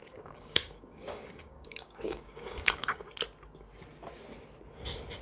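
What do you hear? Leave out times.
Close-up eating sounds: a woman chewing mouthfuls of instant noodles, with a string of short wet clicks and smacks from mouth and chopsticks.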